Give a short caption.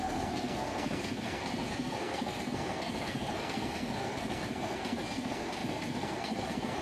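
Howrah Rajdhani Express passenger coaches passing at high speed.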